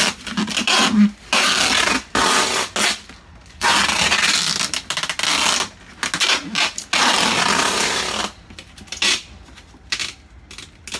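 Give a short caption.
Packing tape being pulled off the roll of a handheld tape dispenser and pressed onto a cardboard box.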